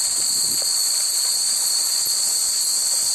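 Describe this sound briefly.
Steady high-pitched chorus of insects, an unbroken shrill drone.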